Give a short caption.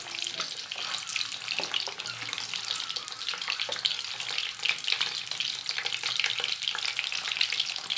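Boiled eggs frying in hot oil in a nonstick pan: steady sizzling and crackling, with the oil spitting.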